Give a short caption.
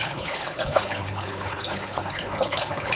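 Water from a basin mixer tap running in a steady stream into a glass vessel basin, splashing on the chrome pop-up waste and draining away. This is a flow test of the newly fitted waste pipe, and the water is all going through.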